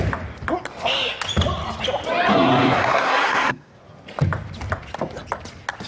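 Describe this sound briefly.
Table tennis ball clicking off bats and table in quick strokes during a rally.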